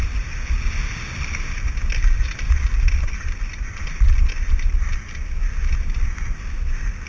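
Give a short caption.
Mountain bike riding fast down a gravel trail, heard through a helmet camera: wind rumbling on the microphone over the steady hiss of tyres rolling on gravel.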